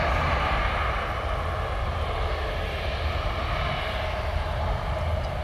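Jet engines of an Airbus A350 taxiing at low power: a steady engine hum and whoosh that eases slightly after about four seconds.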